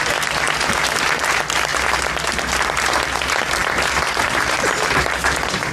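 An audience applauding, with dense, steady clapping.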